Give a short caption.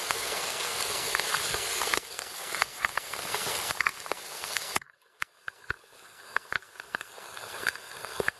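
High, rain-swollen creek rushing.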